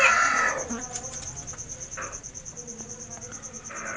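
Domestic hen calling right at the start, with two shorter, fainter chicken sounds later, over a steady high pulsing insect trill typical of crickets.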